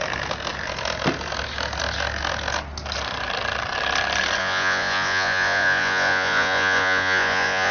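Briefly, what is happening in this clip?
Small electric motor of a homemade remote-control boat whining as it drives the boat through water, its pitch shifting slightly.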